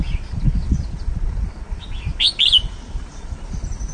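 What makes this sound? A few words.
bulbul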